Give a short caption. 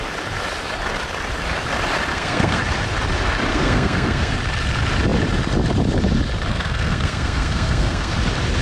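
Wind rushing over a skier's camera microphone during a downhill run, with skis hissing and scraping over hard-packed snow.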